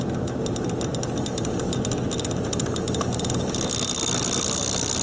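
Vintage Mantua HO-scale 0-4-0T tank locomotive running slowly on the track: a quiet steady motor hum with rapid light ticking from its wheels, gears and valve gear. About three and a half seconds in, a higher-pitched whirring grows louder.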